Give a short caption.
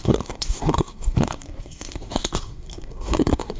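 Hard clear ice being bitten and chewed.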